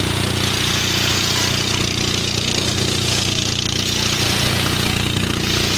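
An engine running steadily at one unchanging pitch, under an even hiss.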